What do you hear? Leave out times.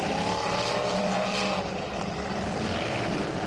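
Several demolition derby cars' engines running and revving together in a loud, steady din, their pitch wavering up and down.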